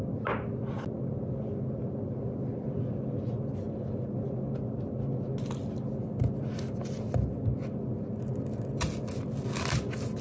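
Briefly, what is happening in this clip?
Kitchen food prep.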